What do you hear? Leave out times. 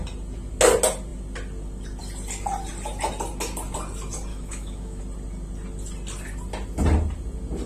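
A person eating pounded yam and egusi soup by hand: a few sharp clicks and knocks.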